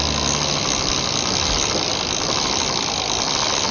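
Bicycle drivetrain being turned by hand with the cranks spun backward: the chain runs over the cogs and the rear hub's freewheel pawls tick, steady throughout, while lube goes onto the freshly dried chain.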